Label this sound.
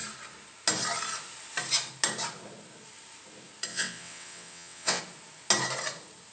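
wok stir-frying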